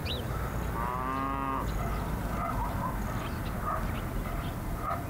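A cow mooing once, a single call of just under a second starting about half a second in, faint over a quiet rural background with small scattered chirps.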